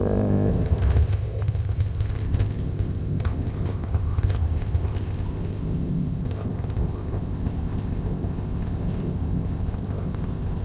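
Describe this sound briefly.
Buggy Kadron's air-cooled Volkswagen 1600 flat-four engine running on the move.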